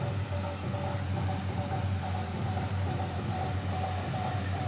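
A steady low engine drone running without a break, with faint wavering higher tones over it.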